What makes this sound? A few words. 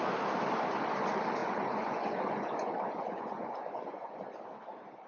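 marker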